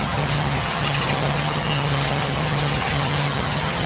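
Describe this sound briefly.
Ruby-throated hummingbirds giving scattered short, high chips around a feeder, over a steady low hum and background hiss.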